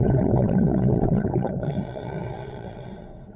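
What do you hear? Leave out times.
A scuba diver breathing through a regulator underwater.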